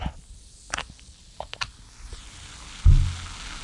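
A freshly opened can of carbonated drink: a short hiss of escaping gas right after the tab snaps, a few small clicks, a low thump about three seconds in, and the steady fizz of bubbles swelling in as the can comes close.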